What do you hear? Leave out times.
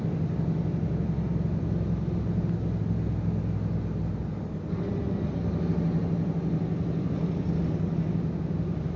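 Mercedes-Benz Actros 1844 truck's V6 diesel engine running under way, heard from inside the cab: a steady low drone.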